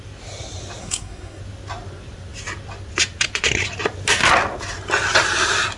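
Paper diary page being handled and turned over: scattered soft taps, then a quick run of crisp clicks with a sharp snap of paper about four and a half seconds in, and a brief rustle as the page slides over.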